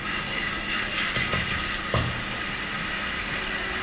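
Garlic paste sizzling faintly in a spoonful of hot cooking oil in a nonstick frying pan as it begins to brown. A wooden spatula knocks lightly once against the pan about two seconds in.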